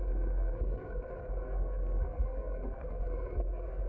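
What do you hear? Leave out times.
Wind rumbling on the microphone of a camera carried on a moving bicycle, with a steady hum of road noise underneath.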